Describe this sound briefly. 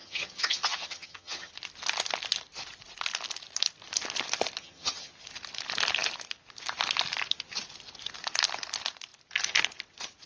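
Clear slime packed with small white and green pieces being squeezed and kneaded between fingers: dense crinkling and crackling that swells with each squeeze.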